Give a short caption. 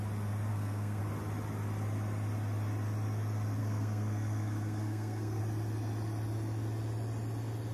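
Diesel engine of a heavily loaded Hino cargo truck pulling up a hill at steady revs, a loud low drone that holds one pitch, with tyre hiss on wet asphalt as the truck passes close by.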